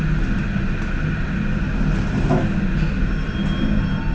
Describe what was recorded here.
recording the elevator sounds, Center of Contemporary Art Torun